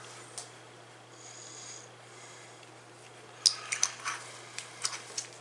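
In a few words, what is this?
paint bottle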